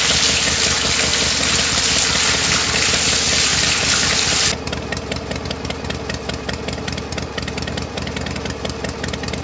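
Small model engine running steadily with a fast ticking rattle, turning a miniature flour mill by a rubber belt. Over it, a stream of liquid pours from the mill's spout into a brass bowl and stops about four and a half seconds in.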